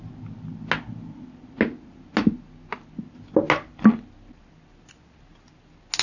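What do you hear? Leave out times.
Plastic bottles and a plastic tub handled on a tabletop: a run of sharp plastic clicks and knocks, with bottle caps being opened and snapped.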